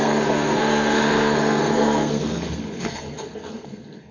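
Electric power tool running with a steady, loud hum during demolition of a block wall, dying away gradually over the last couple of seconds.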